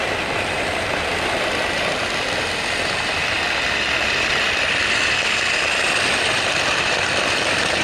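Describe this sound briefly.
Battery-powered TrackMaster toy train running along plastic track.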